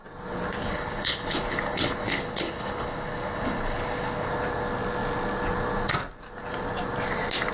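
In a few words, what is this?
solder sucker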